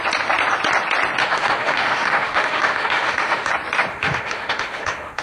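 Audience applauding, a dense run of hand claps that dies away near the end.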